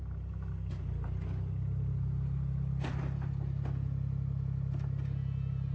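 A loud engine running steadily at a low, even pitch, with a few sharp knocks over it.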